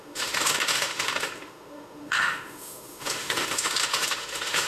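A plastic bag of frozen gyoza dumplings rustling and crinkling in two stretches as the dumplings are taken out. A little over two seconds in there is one sharp knock as a frozen dumpling is set down in a nonstick frying pan.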